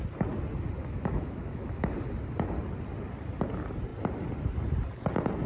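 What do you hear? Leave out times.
Fireworks salute going off.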